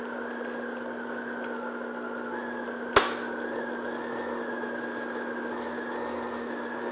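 Stand mixer motor running steadily on low speed, its paddle beating flour into cookie dough, with one sharp click a little over two and a half seconds in.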